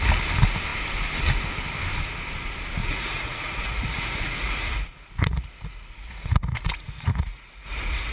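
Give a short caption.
Whitewater rapids rushing loudly around a kayak, picked up by a helmet-mounted GoPro, with knocks and splashes from the paddle and hull.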